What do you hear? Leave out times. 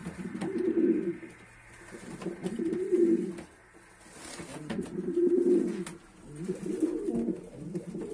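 Domestic pigeons cooing.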